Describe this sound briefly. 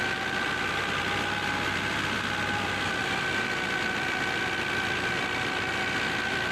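New Holland Dabung 85 tractor engine running steadily under load, driving a wheat thresher as sheaves are fed in. Engine and thresher make one constant mechanical hum, with a high whine that wavers slightly in pitch.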